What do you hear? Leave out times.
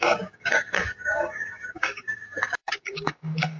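Irregular clicks and knocks inside a train carriage.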